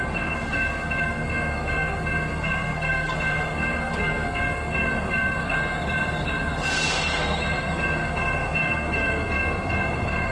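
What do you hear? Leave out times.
Diesel freight locomotives approaching slowly.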